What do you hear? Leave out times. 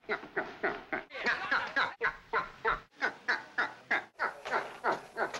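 A man's comic falling yelps or cackle from an old slapstick film soundtrack.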